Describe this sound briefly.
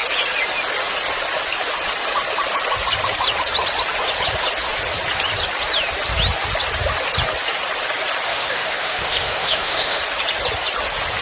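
A songbird singing in repeated bouts of quick chirps and trills over a steady rush of flowing water.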